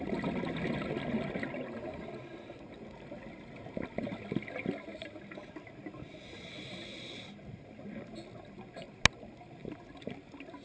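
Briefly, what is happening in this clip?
Scuba diver breathing through a regulator underwater.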